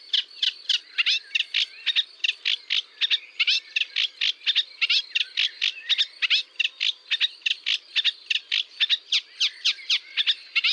Vers le Lac, Pollieu, France - printemps dans le Bugey
Rouserolle effarvate
Tascam DAP-1 Micro Télingua, Samplitude 5.1